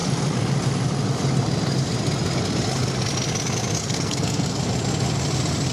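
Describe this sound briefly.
Two English Electric Class 50 diesel-electric locomotives working hard at the head of a train, heard from an open coach window: a deep engine note with a high whine climbing steadily in pitch, over wheel clatter on the rails.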